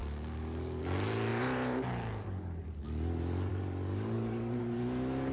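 Off-road race buggy's engine running hard. Its pitch rises about half a second in, drops away, then climbs again.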